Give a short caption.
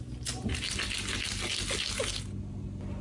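Gloved hands working soft bagel dough: crinkling of disposable gloves and small sticky tearing and squishing sounds as the dough is pinched around cream cheese cubes and rolled into balls.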